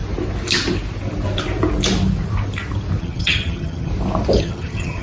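Close-miked eating sounds: wet chewing and mouth smacks with a few sharp clicks, while a fried puri is torn apart by hand and used to scoop up sabzi.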